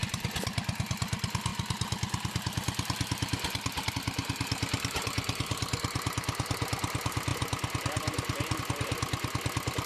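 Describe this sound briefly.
Petter single-cylinder petrol engine running at a steady speed with an even, rapid firing beat. It is belt-driving a Southern Cross Billabong crosshead water pump.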